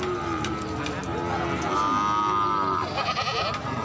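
A goat bleating once, a single call of about a second starting about two seconds in, the loudest sound, with people talking in the background.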